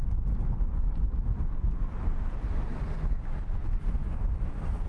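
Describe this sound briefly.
Boeing 777F's twin GE90 turbofan engines running at low taxi power as the freighter turns onto the runway, a steady low rumble mixed with wind buffeting the microphone.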